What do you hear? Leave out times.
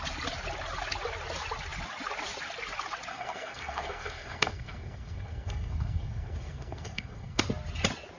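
Shallow stream trickling over rocks, with splashing as fish are rinsed in the water.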